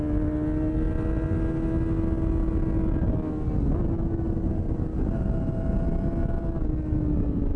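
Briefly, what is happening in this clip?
Yamaha R6 inline-four sport-bike engine at track speed, heard from on board.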